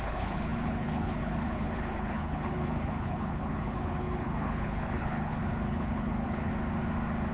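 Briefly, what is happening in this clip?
Kenworth K200 cabover's Cummins diesel engine heard from inside the cab while driving, a steady drone whose pitch steps up and down several times, over road noise.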